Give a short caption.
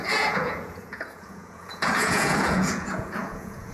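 Demolition excavator's hydraulic shear crushing and tearing metal and debris, with the machine's engine running underneath. There are two bouts of crunching and scraping.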